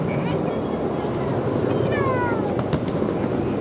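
Ride-on miniature train running along its track with a steady rumble, and a few light clicks. About halfway through comes a short high squeal that falls in pitch.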